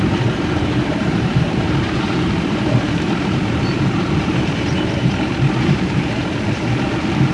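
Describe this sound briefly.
Motorboat engine running, with wind rushing over the camcorder microphone.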